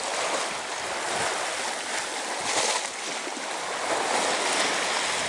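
Steady rushing hiss of sea water streaming along the hull of a sailboat making way under sail, with some wind.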